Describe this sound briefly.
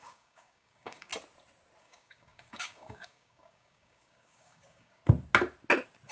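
Soft rustling and scattered light taps from hands and the camera being moved about.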